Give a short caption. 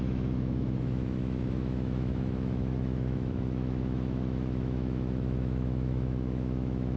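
Radial engine and propeller of an open-cockpit biplane running steadily in cruising flight, heard from on board.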